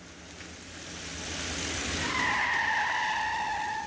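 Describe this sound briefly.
A car comes on with a swelling rush.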